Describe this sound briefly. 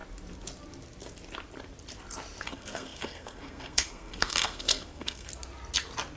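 A person chewing and biting a mouthful of chicken curry and turmeric rice eaten by hand, with many sharp mouth clicks scattered throughout.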